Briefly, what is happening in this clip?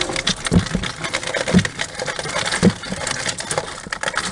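Hand-cranked grape crusher's toothed rollers crushing white grapes: a dense crackling of berries bursting, with juice splashing into the tub below.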